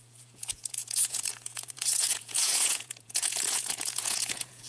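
The foil wrapper of a 2013-14 Upper Deck Artifacts hockey card pack being torn open and crinkled by hand: a dense crackle that starts about a second in and goes on, loudest in the middle.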